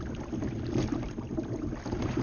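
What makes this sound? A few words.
water lapping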